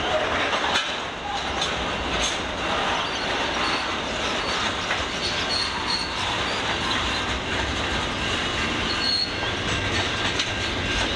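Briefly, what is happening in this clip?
Long freight train rolling past at steady loudness, its wagon wheels clicking over rail joints, with intermittent high-pitched wheel squeal.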